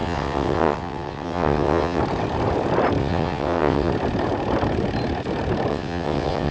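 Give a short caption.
Fordson tractor engine running steadily under load as it pulls a plough through turf.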